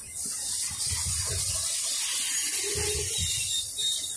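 Freight train of covered hopper wagons rolling past close by: a steady hiss and rumble of steel wheels on the rails, with irregular low knocks.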